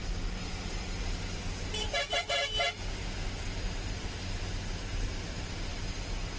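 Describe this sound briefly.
Truck engine running steadily on the road.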